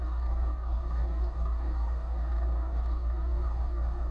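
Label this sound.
airplane engine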